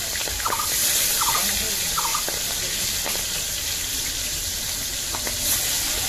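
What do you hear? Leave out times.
Pieces of boyal fish sizzling as they fry in hot oil in an iron wok, with scattered crackles and pops.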